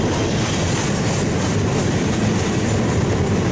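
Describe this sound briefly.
A train rolling past on the track, its wheels running steadily over the rails.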